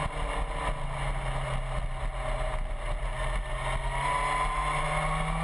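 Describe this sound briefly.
Suzuki GSX-R1000's inline-four engine running hard around a race track, over steady wind noise.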